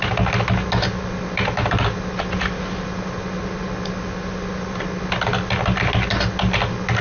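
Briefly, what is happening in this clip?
Typing on a computer keyboard: several bursts of keystrokes with pauses between them.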